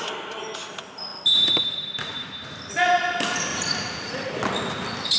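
Basketball bouncing on a hardwood gym floor during play, echoing in a large hall, with a steady high whistle-like tone lasting about a second and a half from about a second in. Players' voices shout near the end.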